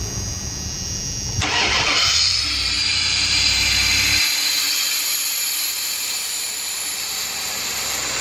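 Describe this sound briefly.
1993 Dodge Ram B250 van's 318 V8 being started.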